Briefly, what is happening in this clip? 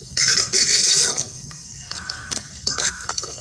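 Perforated steel skimmer knocking and scraping against a clay pot and a steel plate as fried dried red chillies are scooped out of the oil.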